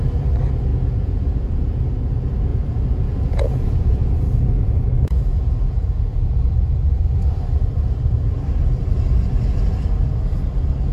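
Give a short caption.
Steady low rumble of a car driving on the road, engine and tyre noise heard from inside the cabin.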